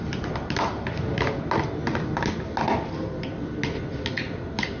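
Metal spoon clicking and scraping against plastic food packaging as chow mein is scooped out onto a plate: a string of irregular sharp clicks.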